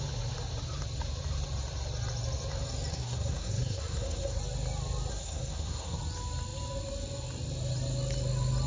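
Insects trilling steadily in the background, a thin high continuous tone, over a steady low rumble.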